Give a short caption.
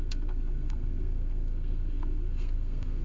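Car running, heard from inside the cabin.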